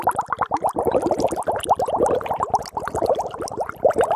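Liquid bubbling, a rapid, steady run of many small bubbles.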